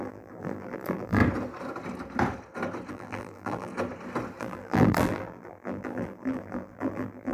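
Samsung WW80CGC04DAELE washing machine running mid-wash with a steady low hum. Over it come sharp plastic knocks from the detergent drawer being handled: one about a second in, another a second later, and a longer clatter around four and a half seconds in.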